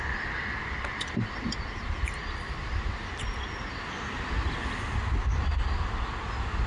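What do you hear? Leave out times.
Outdoor ambience.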